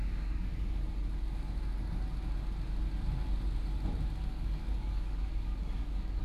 梗枋漁港, 頭城鎮更新里 - In the fishing port
In the fishing port, Traffic Sound, Birdsong sound, Hot weather, Sound of Factory